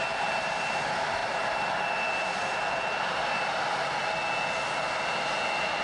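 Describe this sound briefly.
Jet airliner engines running at a steady level: a broad rush with a thin, high whine on top.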